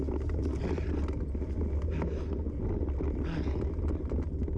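Wind buffeting the microphone of a camera on a moving bicycle, with a steady low rumble and frequent clicks and rattles as the bike rolls over a bumpy grass trail.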